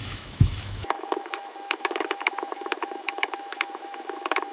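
Wooden spatula stirring and scraping a tuna and vegetable mixture in a nonstick frying pan over heat: faint, irregular clicks and crackles of stirring and light sizzling, with a faint steady tone behind them.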